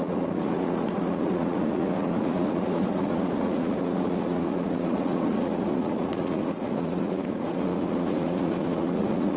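Steady interior drone of a bus cruising at highway speed: engine and tyre noise, with a few faint clicks or rattles.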